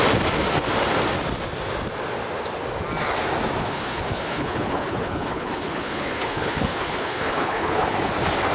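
Steady wash of small surf waves breaking along an ocean beach, heard from a distance, with light wind on the microphone.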